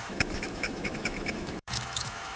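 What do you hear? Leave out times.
Small irregular clicks and scrapes of watchmaker's tools (tweezers, pegwood) on tiny watch movement parts, over a steady low hum.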